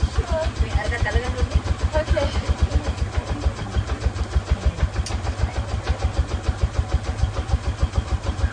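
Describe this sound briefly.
Tuk tuk's small single-cylinder engine idling with a steady low beat.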